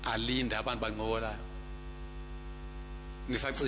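A man speaks briefly into a microphone, then pauses. In the pause a steady electrical mains hum with a ladder of even overtones carries through the sound system. He speaks again near the end.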